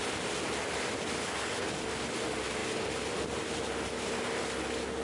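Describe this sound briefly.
Wind buffeting the microphone over the wash of the open sea, with a steady low engine hum underneath.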